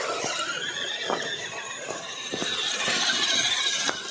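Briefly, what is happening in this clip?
Electric motor and gearbox of a 1:10 scale RC crawler whining, the pitch wavering up and down, over many short clicks and knocks.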